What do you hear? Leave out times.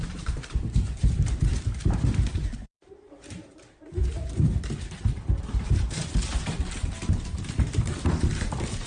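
Corgi growling and grunting in play at a TV remote held out to it, the noise heaviest and deepest at its loudest. There are two stretches.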